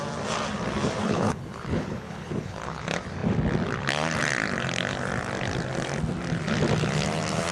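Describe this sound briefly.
Motocross dirt bike engines revving up and down through the gears, two or more bikes at once, the pitch rising and falling again and again.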